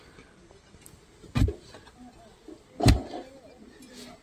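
A long-handled digging tool striking down into stony dirt twice, about a second and a half apart: short, dull thuds of a hole being dug.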